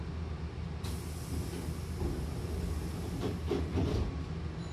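Hankyu train's air-operated double sliding doors closing: a sudden hiss of air about a second in, then the two door leaves slide shut and meet with a pair of thumps about three and a half to four seconds in, over the steady low hum of the stopped train.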